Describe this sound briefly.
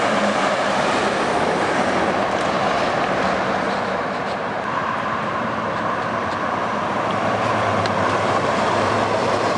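Heavy diesel trucks driving past one after another, engine and tyre noise rising and falling as each goes by, with horn toots.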